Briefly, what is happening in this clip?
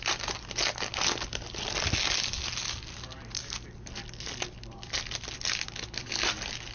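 Foil trading-card pack wrappers crinkling and tearing as packs are opened by hand, in irregular bursts with short quieter gaps between.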